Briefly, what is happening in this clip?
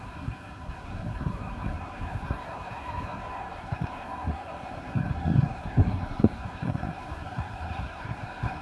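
An approaching tram's electric motors whining.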